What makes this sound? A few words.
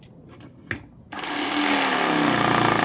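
jigsaw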